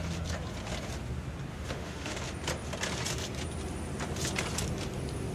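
Steady city traffic rumble, overlaid with scattered, irregular clicks and crackles of a record stylus.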